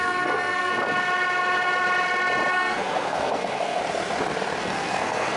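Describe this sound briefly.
Nilgiri Mountain Railway train running, its wheels clattering on the track.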